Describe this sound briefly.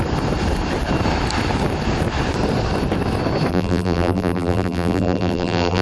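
Airbus A330-300 jet engines running on the runway under a heavy low rumble of wind on the microphone.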